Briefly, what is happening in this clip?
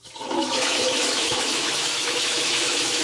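Flush toilet being flushed.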